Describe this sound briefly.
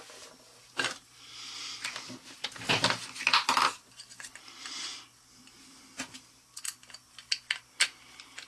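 Small steel bolts and hardware clinking and rattling as they are picked out and handled, with a few stretches of rustling.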